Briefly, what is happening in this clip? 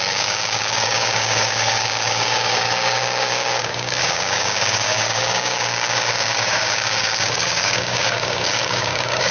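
Engines of several small demolition-derby pickup trucks running and revving in the mud pit, their pitch rising and falling again and again.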